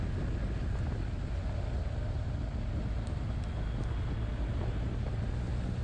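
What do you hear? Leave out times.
BMW R1250GS Adventure's boxer-twin engine running steadily under way, its note shifting a little with the throttle through the bends, mixed with wind rushing over the microphone.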